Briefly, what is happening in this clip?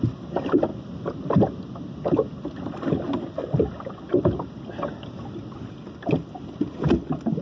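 Water splashing at the side of a fishing boat, with irregular knocks and thumps on the hull and deck, as a muskie is landed by hand and brought aboard.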